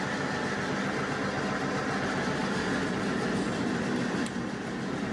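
Dynamic crankshaft balancing machine spinning a crankshaft assembly with its flywheel fitted, at about 400 RPM, running steadily. The assembly is far out of balance: enough to push the balancer's amount meter off the scale and to be felt through the machine.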